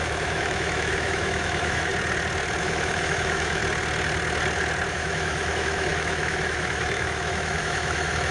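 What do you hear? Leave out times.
1961 Massey Ferguson 65's 3.3-litre four-cylinder diesel engine running steadily as the tractor pulls a Ransomes three-furrow reversible plough.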